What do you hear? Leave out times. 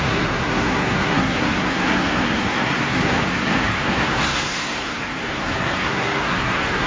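Steady machinery noise of a hot section rolling mill for angle steel, with its roller tables and mill drives running.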